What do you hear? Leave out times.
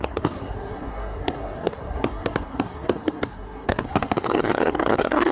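Aerial firework shells bursting in quick succession, many sharp bangs and crackles overlapping.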